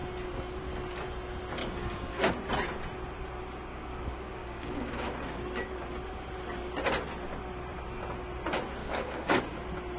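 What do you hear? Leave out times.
Excavator working a hydraulic rock breaker: the engine runs with a steady whine, broken by irregular heavy metallic knocks.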